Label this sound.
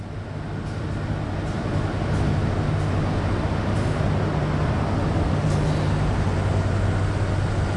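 road traffic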